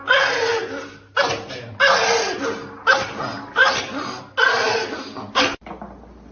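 A Pomeranian standing in bathwater lets out a string of short, loud yelping cries, about eight in a row, each one fading quickly. They stop abruptly about five and a half seconds in, leaving a faint room hum and a low thump near the end.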